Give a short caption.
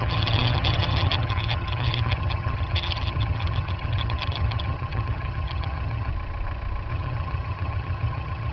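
Low rumble of car engines idling in crawling traffic, picked up by a camera on a car's front bumper.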